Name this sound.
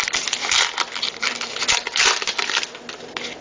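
card wrapper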